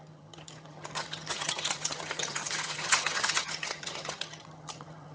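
Thin clear plastic pouch crinkling and crackling in the hands as it is handled and squeezed to get the small tracker tag out. The crackling is densest from about a second in and dies away after about four and a half seconds.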